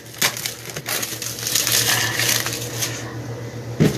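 Clear plastic shrink wrap being torn and peeled off a Pokémon card tin, crinkling, with two sharp snaps near the start.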